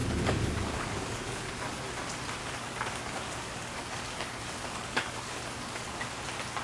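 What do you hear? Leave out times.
Steady rain falling, with scattered drip ticks.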